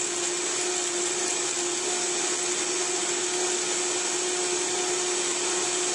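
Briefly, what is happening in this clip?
Vitamix blender motor running on its variable-speed dial.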